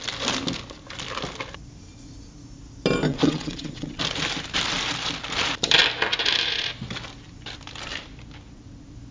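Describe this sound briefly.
Plastic packaging bags crinkling and rustling as exhaust hardware is unwrapped, with small metal parts clinking down onto a workbench.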